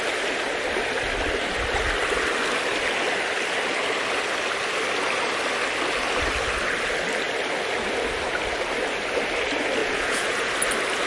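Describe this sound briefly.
Flint and steel.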